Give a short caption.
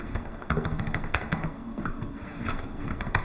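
Computer keyboard keys tapped in short irregular runs of faint clicks.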